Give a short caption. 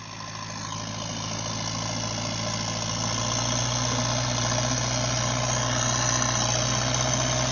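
Engine idling steadily.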